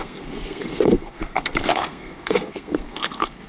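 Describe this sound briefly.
A plastic tackle box handled and opened: a string of clicks and knocks from the lid and trays, with metal spinner spoons clinking and plastic lure packets crinkling as lures are sorted.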